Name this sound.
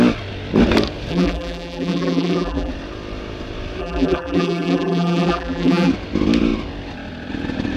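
dirt bike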